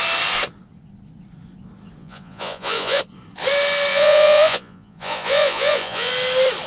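Small Ozito cordless drill running in short trigger bursts, its motor whine rising as each burst spins up, as a thin bit is drilled into a small wooden lure blank. There is a burst of about a second at the start, two quick blips, another second-long burst, then three short bursts near the end.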